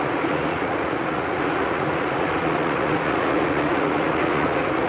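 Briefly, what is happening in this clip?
Loud, steady running noise of a metro train in a tunnel, heard from inside the carriage.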